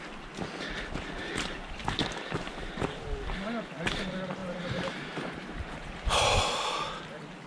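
Footsteps on a wet, muddy hiking trail with a hiker's breathing, and one louder breath or sniff about six seconds in.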